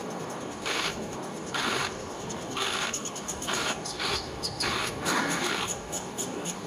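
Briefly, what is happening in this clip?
Eurasian three-toed woodpecker nestlings begging in the nest cavity: a high, fast-pulsing chatter that carries on through most of the stretch.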